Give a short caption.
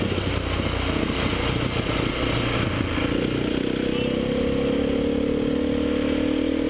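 Enduro dirt-bike engine running under load while riding, its pitch rising and falling with the throttle.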